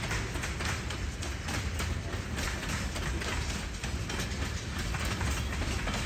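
Norfolk Southern freight train's tank cars rolling past, steel wheels clicking over the rails with a steady low rumble.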